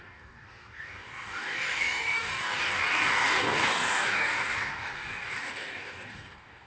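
Traxxas Summit RC monster truck with a brushless motor on a 4S battery driving past at speed: a high electric whine over tyre noise on asphalt. It rises as the truck approaches, is loudest as it passes close about three and a half seconds in, then drops in pitch and fades as it drives away.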